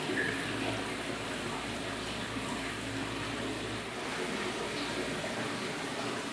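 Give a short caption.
Water from aquarium return pipes falling and splashing into the tanks, a steady trickling rush of many streams together.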